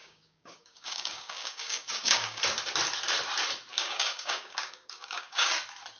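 Parchment paper crinkling and crackling in irregular bursts as its overhanging edges are trimmed from a baking dish. The crackling starts about half a second in and stops near the end.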